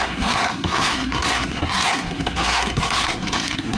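Hand pepper grinder crunching Tellicherry black peppercorns, twisted back and forth in a steady run of short grinding strokes, about two to three a second.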